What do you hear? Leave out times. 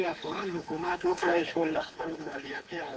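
Belarus-59 tube radiogram tuned to a shortwave station.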